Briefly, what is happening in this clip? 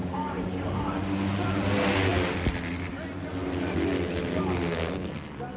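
Flat-track racing motorcycles passing close by on a dirt oval, their engines revving and fading as the pack goes by. There are several passes.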